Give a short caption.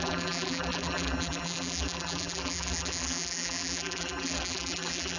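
Unlimited super stock pulling tractor's turbocharged diesel engine running flat out as it drags the weight-transfer sled.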